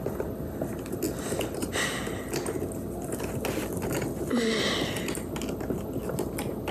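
Light clicking and tapping of small wooden and plastic kit parts being handled and pressed together, with a brief falling vocal sound about halfway through.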